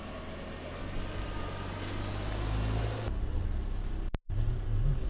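Renault Duster SUV's engine running steadily, then pulling away with a short rise in engine pitch a little after the middle. The sound drops out for an instant just before the rise.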